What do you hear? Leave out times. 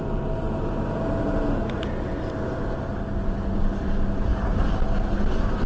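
Mercedes-Benz Citaro Facelift city bus idling at a stop.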